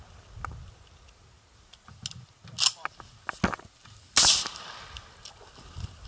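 Shotgun fired at ducks: sharp reports about a second apart, the loudest about four seconds in.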